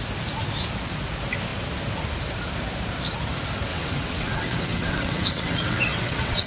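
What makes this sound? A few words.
bird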